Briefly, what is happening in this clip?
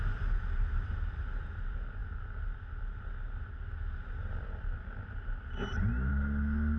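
Twin electric motors of a TwinStar model plane, heard from its onboard camera.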